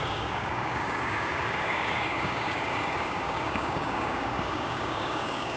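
Steady rushing and splashing of water pouring from the outlet of a water slide into a swimming pool.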